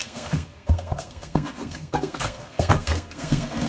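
Cardboard box flaps and crumpled packing paper being pulled open by hand: a string of short rustles and knocks, about one every half second to second.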